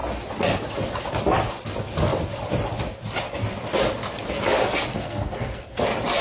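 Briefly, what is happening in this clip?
Vizsla puppies' claws clicking and scrabbling on a tile floor, with irregular knocks against cardboard boxes.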